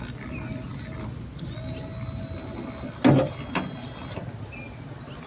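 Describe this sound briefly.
1989 Ford E-350 power window motor, held in the hand and run from the door switch on a bench test, not yet packed with grease: it runs in short spells with a thin high whine.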